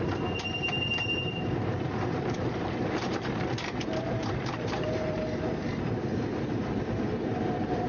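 Vicinal tram running along its line, heard from the driver's cab: a steady rumble of wheels and running gear. A brief high wheel squeal comes about a second in, and a cluster of sharp clicks and knocks follows in the middle.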